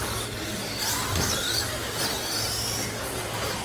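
Electric RC short-course race trucks (Traxxas Slash) running laps: a high motor-and-gear whine that rises and falls as they accelerate and pass. There is a single sharp thump about one and a half seconds in.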